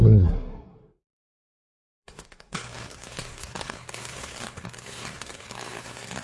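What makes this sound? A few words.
sparks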